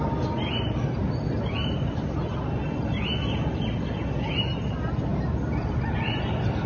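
A bird calling repeatedly outdoors: short high calls that rise and then level off, about one every second or so, over a steady low background rumble.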